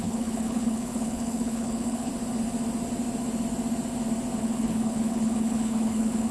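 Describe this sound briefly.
A steady machine hum, low and unchanging, with a faint high-pitched whine above it.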